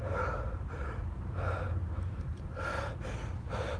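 A frightened man breathing heavily close to the microphone: about three audible breaths, over a low steady hum.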